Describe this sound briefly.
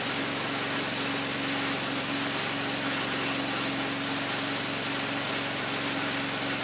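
1985 Wood-Mizer LT-30 band sawmill running steadily, its air-cooled engine held at speed as the sawhead feeds along a squared log. A constant engine drone with one strong hum, unchanging throughout.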